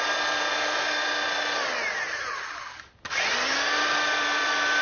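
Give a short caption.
Corded belt sander running in four separate bursts as it bevels the top edges of wooden fence posts.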